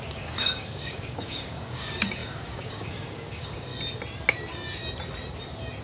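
Metal spoons clinking against ceramic bowls as soup is served and eaten: a few separate sharp clinks, the loudest a little after half a second in.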